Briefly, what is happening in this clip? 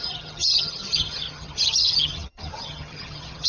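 Bird chirping laid on as a loop: clusters of short high chirps.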